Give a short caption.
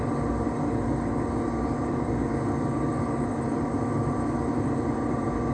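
Electric train heard inside its cab while running at a steady speed: a constant hum of several fixed tones over a low rolling rumble.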